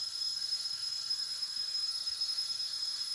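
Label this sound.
cordless drill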